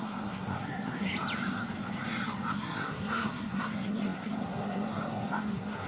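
Harsh, quacking squawks of herons at a nesting colony, a quick run of calls about half a second in that thins out after the middle, over a steady low hum.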